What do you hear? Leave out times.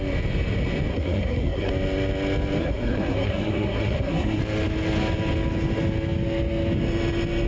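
Yamaha DT175 single-cylinder two-stroke motorcycle engine under way, its note climbing through each gear and dropping back at the gear changes several times, with wind rushing over the microphone.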